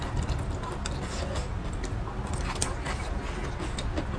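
Close-miked chewing of braised pork, with scattered sharp mouth clicks and wooden chopsticks clicking against the food and bowl, one louder click about three seconds in.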